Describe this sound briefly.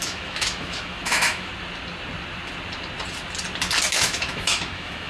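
Foil trading-card pack wrapper being torn open and crinkled by hand.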